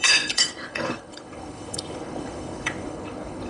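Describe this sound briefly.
Metal spoon clinking and scraping against a ceramic plate.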